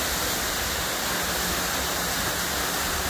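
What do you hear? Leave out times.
Waterfall pouring down a rock face into a pool, a steady, even rush of water.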